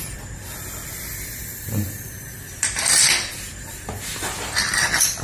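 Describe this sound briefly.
Small metal engine parts clinking and rattling as a hand rummages through a plastic parts tub, in a few short bursts.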